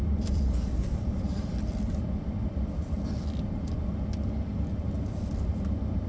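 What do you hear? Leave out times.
Truck driving, heard from inside the cab: a steady low engine and road rumble that swells louder briefly a few times.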